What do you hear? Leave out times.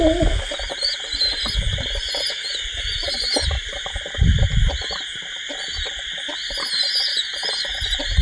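Flock of domestic pigeons feeding on scattered grain.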